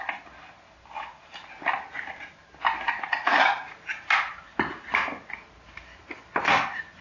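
Small plastic toy tipper truck handled and wound up by hand: irregular clicking and clattering of its plastic wheels and axle as the rubber band is twisted, with a few louder knocks.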